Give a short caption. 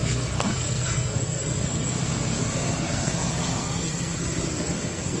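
A low, steady engine hum, slowly fading, with a few faint clicks over it.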